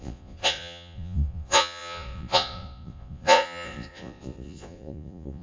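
Four sledgehammer blows on steel, each a ringing metallic clang, struck to drive out a rust-seized pin. The fourth, a little under three and a half seconds in, is the loudest and rings longest.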